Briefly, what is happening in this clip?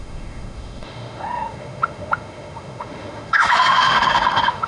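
Wild turkey gobbler gobbling.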